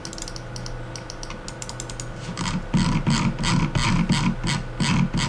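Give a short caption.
Logitech G502 Hero gaming mouse clicking and ticking under the hand. Faint quick ticks come first.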